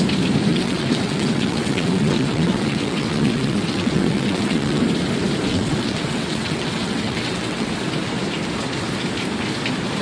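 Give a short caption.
Heavy rain pouring down steadily in a thunderstorm downpour.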